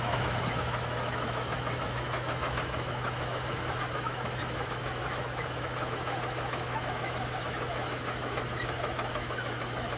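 Crawler bulldozer's diesel engine running steadily under load as it pushes and spreads gravel with its blade. A constant low hum sits under a dense gritty noise.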